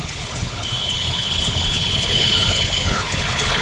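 A pack of motorcycles running together in a steady rumble of engines. A high held tone sounds over it from about a second in to near three seconds.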